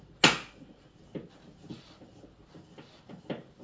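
A sharp click about half a second in, then light scattered knocks and taps: a metal radiator wall bracket and its screws being handled and set against the wall by hand.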